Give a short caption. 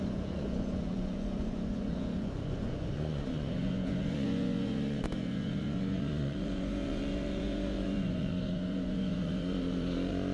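Motorcycle engine running under way, its note rising and falling with the throttle.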